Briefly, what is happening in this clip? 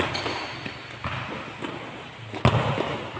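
A futsal ball kicked on a hard court.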